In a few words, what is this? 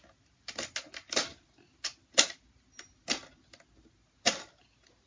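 toy gear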